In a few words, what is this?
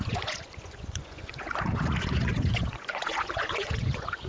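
kayak paddle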